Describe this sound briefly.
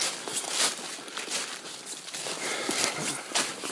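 Footsteps walking through thick fallen leaf litter, each step a rustling crunch of leaves, repeated throughout.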